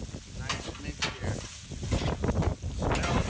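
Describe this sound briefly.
Diced pork in green chile sauce sizzling on a steel flat-top griddle while two metal spatulas stir and chop it, giving irregular sharp scrapes and clacks of steel on the griddle.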